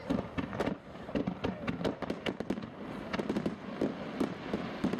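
Fireworks display: aerial shells bursting in a rapid, irregular barrage, several sharp bangs a second with no let-up.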